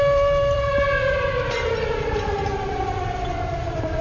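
Tornado warning siren: one steady tone that, about a second in, begins to wind down, its pitch falling slowly, over a low rumble.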